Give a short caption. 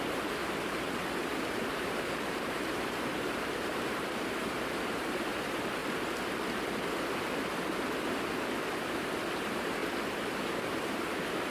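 Shallow mountain river rushing steadily over a gravel bed, an even, unbroken water sound.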